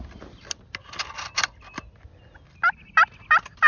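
Four quick turkey yelps from a hand-held friction turkey call worked with a striker, evenly spaced at about three a second, each breaking from a higher note to a lower one. Before them come a few sharp clicks and knocks of a door latch and handling.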